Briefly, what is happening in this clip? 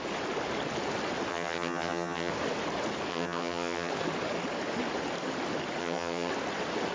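River rapids rushing steadily over rocks.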